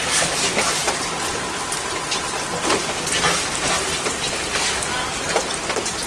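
Steady rain falling, with scattered sharp taps and clicks.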